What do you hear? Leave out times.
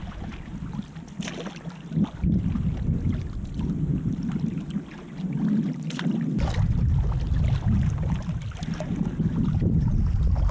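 Kayak paddle strokes, with paddle blades dipping and splashing and water dripping off them in irregular strokes. Wind buffets the camera microphone for long stretches.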